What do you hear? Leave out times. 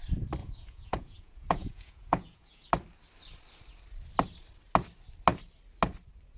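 Hand hammering at the base of a tarp shelter.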